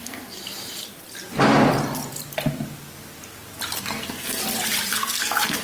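Water poured from a plastic jug into a stone mortar of ground bhang paste, splashing loudest about one and a half seconds in and then trickling more faintly: water being added to the ground paste to make shardai.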